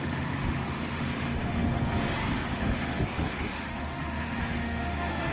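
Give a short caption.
Heavy earthmoving machinery running steadily, with a reversing alarm beeping in an even series.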